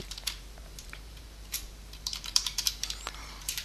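Computer keyboard typing: scattered keystrokes in short runs of a few clicks, over a faint steady low hum.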